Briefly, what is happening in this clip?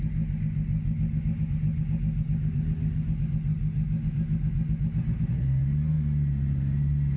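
Lancia Delta S4 race car's engine idling steadily.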